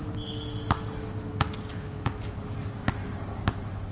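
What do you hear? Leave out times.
Basketball dribbled on an asphalt court.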